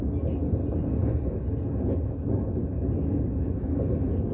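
Steady low rumble of a 25T passenger coach in motion, heard from inside the carriage: wheels running on the rails, with faint light clicks and rattles on top.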